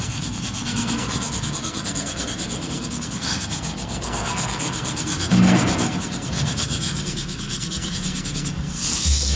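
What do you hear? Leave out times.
Coloured pencil shading lightly across drawing paper.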